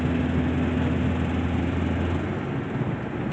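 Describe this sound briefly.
Maruti Super Carry CNG mini-truck driving under a 1600 kg load, heard from inside the cab: its engine drones steadily over tyre and road noise.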